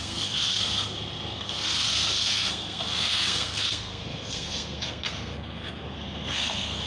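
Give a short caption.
Steel hand trowels scraping and smoothing screeding paste across a wall in repeated irregular strokes.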